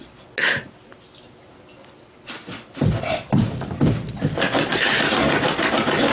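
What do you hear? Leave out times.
A bulldog hunting over the carpet in two long runs of rapid snuffling and scrabbling.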